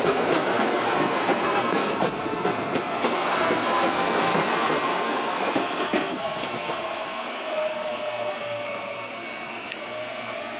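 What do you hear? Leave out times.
Electric commuter train passing close by.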